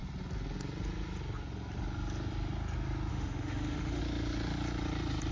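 A motorcycle engine running as the bike rides up the road toward the listener, growing steadily louder.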